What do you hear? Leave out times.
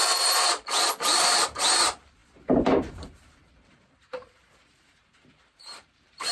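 Cordless drill boring the spout hole into the solid tip of a powder horn, run in short trigger bursts. A cluster of bursts comes first.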